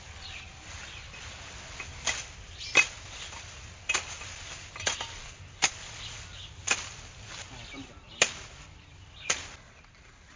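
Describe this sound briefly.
A curved blade chopping through leafy branches and stems.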